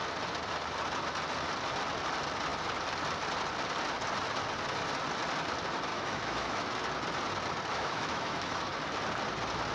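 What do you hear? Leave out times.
Heavy rain beating on a car's roof and windscreen, heard from inside the moving car as a steady, dense hiss, with the car's tyre and road noise beneath it.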